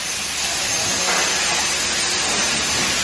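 Red-chilli flake cutting machine running, a steady even hiss with no distinct rhythm.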